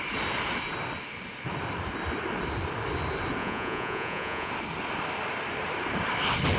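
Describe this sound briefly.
Freefall wind rushing and buffeting over a helmet-mounted camera's microphone, loud and steady.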